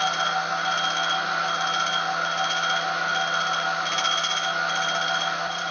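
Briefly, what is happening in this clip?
A 400-grit diamond wheel, driven by a sewing-machine servo motor, grinds the tip of a carbide drill bit turned slowly in a small motor-driven spinner, with a steady high motor whine.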